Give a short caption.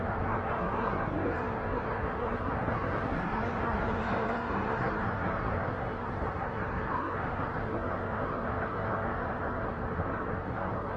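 Steady vehicle rumble, slowly growing fainter.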